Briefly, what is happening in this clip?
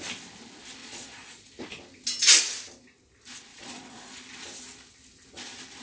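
Kitchen handling sounds: dishes and utensils being moved.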